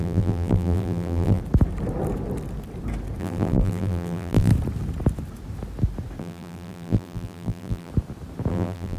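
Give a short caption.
Pickup plow truck pushing snow with its front-mounted blade.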